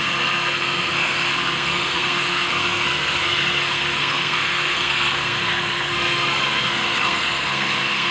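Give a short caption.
Sawmill band saw running steadily as it rips long timber planks, cutting through soft wood. A few faint knocks come from the wood being handled on the table.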